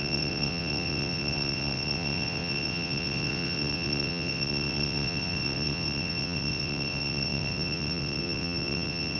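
Steady ambient rumble with a constant high-pitched whine over it, unchanging throughout.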